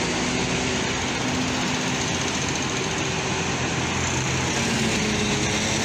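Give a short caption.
Slow, congested street traffic.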